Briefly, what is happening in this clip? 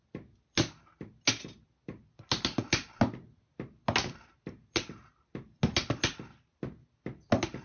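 Wooden drumsticks playing a shuffle groove on a muffled practice kit of plastic-wrapped boxes and pads: a continuous, uneven run of dull thunks.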